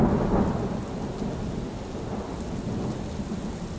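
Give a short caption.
Thunderstorm: heavy thunder rolling in several loud rumbles.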